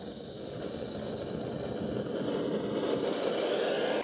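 Handheld gas blowtorch burning with a steady rushing roar, growing louder, with a slight dip about four seconds in. It is heating a rusted, seized suspension fitting to free it.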